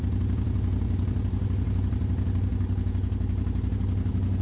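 Utility ATV engines idling steadily, an even low pulsing putter with no revving.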